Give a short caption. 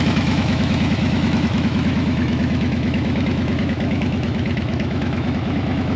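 2013 Harley-Davidson Dyna Wide Glide's Twin Cam 103 V-twin, fitted with a Samson exhaust, being started. After a short whir and a click.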